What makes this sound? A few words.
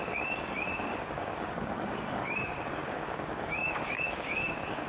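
bird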